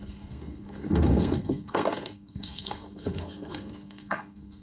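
Crinkling and rustling of waterproof dry-bag fabric and a thin clear plastic sheet being handled and laid flat, with a few light clicks and taps.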